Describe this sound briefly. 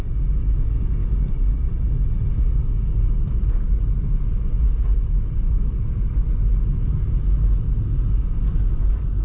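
Car driving on a country road, heard from inside the cabin: a steady low rumble of engine and road noise.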